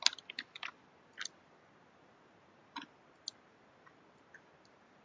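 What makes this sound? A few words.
clicks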